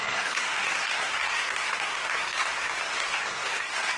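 A large theatre audience applauding: dense, steady clapping from many hands.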